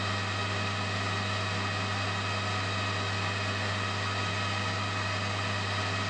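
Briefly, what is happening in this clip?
Metal lathe running steadily while a hand-guided tracing tool turns an aluminium spinner.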